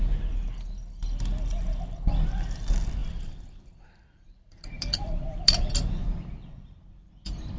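A steel spoon clinking against glassware while sugar is spooned from a small glass bowl into a glass of water. A few sharp, bright clinks come close together about five seconds in.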